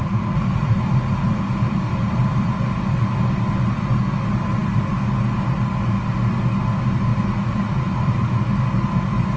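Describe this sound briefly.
Steady hum of a small electric fan motor, with a faint high steady whine over it.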